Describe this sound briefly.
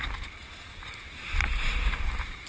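BMX bike riding a line of dirt jumps.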